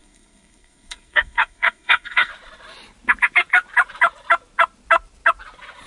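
Turkey yelps: two runs of short, sharp notes, about six and then about nine, at roughly four a second.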